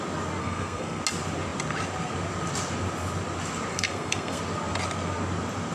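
Eating at the table: a few short clicks and clinks of crab shell and dishes as crab is picked apart by hand, over a steady low hum.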